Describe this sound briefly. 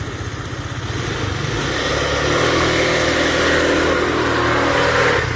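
A motor vehicle engine running nearby.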